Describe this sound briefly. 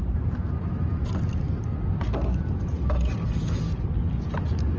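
Plant leaves and stems scraping and rustling as flowers are tended by hand, with scattered short clicks, over a steady low city traffic rumble.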